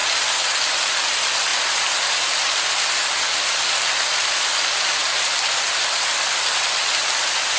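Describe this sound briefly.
Heavy falling water splashing onto wet rock: a steady, even hiss with no breaks.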